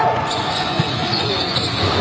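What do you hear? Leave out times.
Basketball dribbled on a hardwood gym floor, with sneakers squeaking in short bursts several times as players cut and drive.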